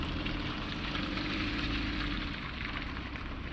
Sound effects > Vehicles
small peugeot
Car, field-recording, Tampere